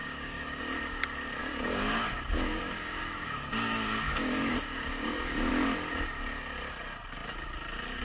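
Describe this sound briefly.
KTM 350 EXC-F dirt bike's single-cylinder four-stroke engine running while being ridden along a trail, its pitch rising and falling repeatedly as the throttle is worked.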